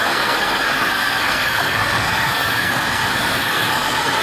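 Container wagons of an intermodal freight train rolling past on the track, a steady rail and wheel rumble as the tail end of the train goes by.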